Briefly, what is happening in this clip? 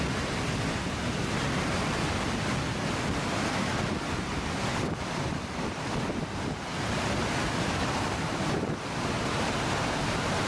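Heavy surf from a big ocean swell breaking on the shore: a constant rushing noise that swells and eases, with wind buffeting the microphone.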